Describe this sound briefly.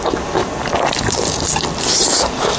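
Close-miked biting and chewing of crispy battered fried enoki mushrooms: a run of irregular crunches and crackles.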